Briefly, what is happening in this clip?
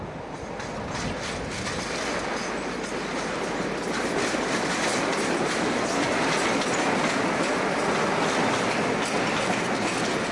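A Class 47 diesel locomotive and its train passing.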